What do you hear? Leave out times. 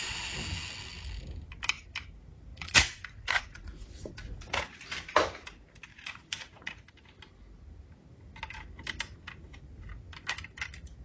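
Die-cast toy cars being handled: irregular small clicks and knocks of hard metal and plastic.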